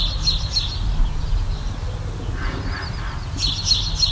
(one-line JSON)
{"title": "Stonės g, Mazūriškės, Lithuania - birds in nature", "date": "2020-05-02 13:08:00", "description": "birds, nature, filed sound, back yard", "latitude": "55.77", "longitude": "21.19", "altitude": "17", "timezone": "Europe/Vilnius"}